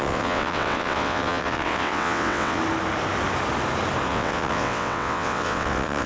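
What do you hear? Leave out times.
Articulated electric tram passing close by on street track, its wheels running on the rails, over steady city traffic noise.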